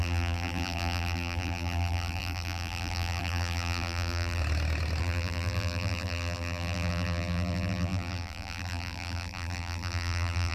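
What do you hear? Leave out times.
V8 engines swapped into small vintage tractors, in three short clips. The first runs and is revved.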